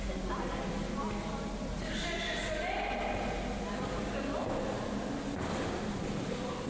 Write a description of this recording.
(binaural) recorded in a church. voices of a large group of French tourists having their lunch in front of the church.